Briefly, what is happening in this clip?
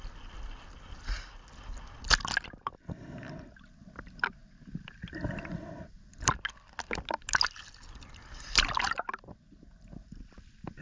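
Water gurgling and bubbling during a freedive, broken by irregular sharp clicks and knocks.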